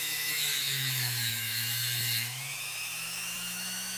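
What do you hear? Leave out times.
Small electric grinder grinding the heads of steel spikes made from staples.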